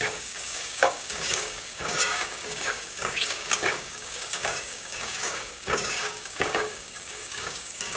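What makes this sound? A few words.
frying onions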